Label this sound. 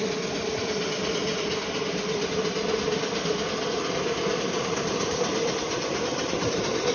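steam engine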